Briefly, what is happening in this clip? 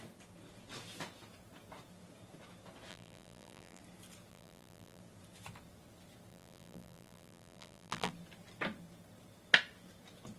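Scattered light clicks, taps and rustles from small objects being handled on a table, irregular rather than rhythmic.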